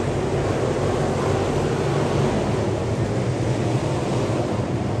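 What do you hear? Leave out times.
A field of 602 crate dirt late model race cars running at speed, their V8 engines blending into one steady drone of many engines.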